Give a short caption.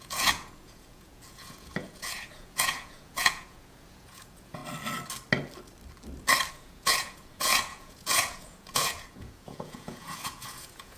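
Kitchen knife chopping freeze-dried strawberries on a wooden cutting board.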